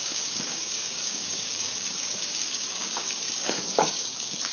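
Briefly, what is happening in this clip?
Water from a hose spraying and splashing onto a black gas grill, pouring down its lid and control panel in a steady gushing hiss.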